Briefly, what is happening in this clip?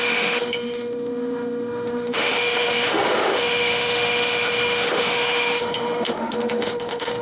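Drill press running with a countersink deburring bit cutting chamfers into drilled holes in quarter-inch mild steel.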